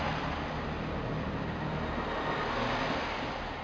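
Class 165 Turbo diesel multiple unit pulling out of the station past the platform, with its underfloor diesel engines running and its wheels rumbling on the rails. The sound eases off slowly toward the end.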